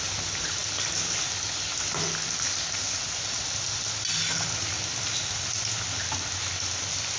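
Potato chunks, shallots, garlic and chilies deep-frying in hot oil in an aluminium wok: a steady sizzle, with a metal ladle stirring and one sharp knock about four seconds in.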